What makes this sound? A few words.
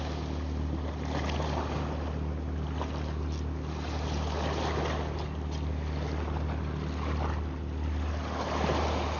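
waves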